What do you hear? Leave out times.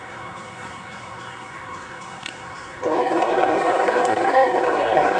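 CSX freight locomotive's multi-chime air horn sounding a series of about seven long and short blasts as the loaded coal train approaches.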